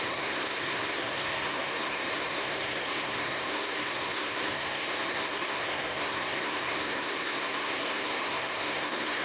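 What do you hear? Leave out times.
Stone bead fine milling machine running, a steady, even whirring noise.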